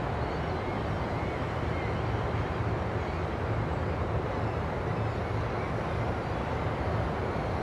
marseille, promenade louis braquier, harbour atmosphere
marseille at the sea, seagullss, a ship passing by hooting
soundmap international - social ambiences and topographic field recordings
France